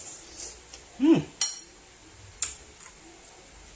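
A metal spoon clinks twice against a ceramic bowl during eating, each clink sharp and ringing. Just before the first clink comes a short, loud hummed "mmm" of enjoyment that rises and then falls in pitch.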